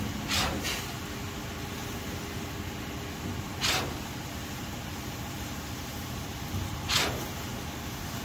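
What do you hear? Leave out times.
A heavy engine running steadily.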